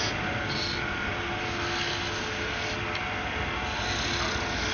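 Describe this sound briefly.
Hand turning tools cutting a spinning oak spindle on a wood lathe.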